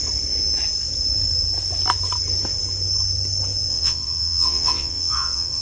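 Steady high-pitched chorus of insects, crickets or cicadas, running unbroken, with a few faint clicks in between.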